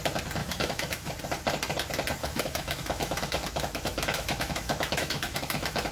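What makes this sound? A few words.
footsteps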